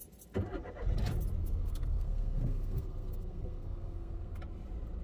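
Car engine started with the key: keys jangle, the engine catches about half a second in and runs at a steady idle, easing a little quieter after a couple of seconds.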